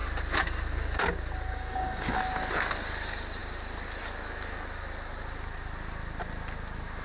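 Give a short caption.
Opel GT roadster's engine running at idle, a steady low hum, with a few sharp knocks and clicks over it.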